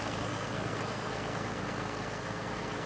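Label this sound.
tractor engine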